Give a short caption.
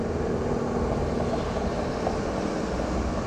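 City street traffic: a steady rumble of passing cars and engines.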